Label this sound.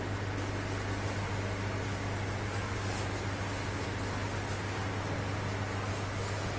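machine hum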